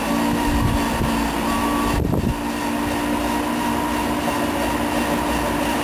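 Electric drive of a hidden trailer-floor compartment, run off a 12-volt drill battery, humming steadily as it lowers the long floor panel shut. One knock comes a little over two seconds in.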